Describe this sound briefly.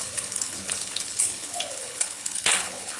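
Egg-dipped potato and chicken cutlets shallow-frying in ghee on a flat tawa, sizzling with a steady crackle of spattering fat.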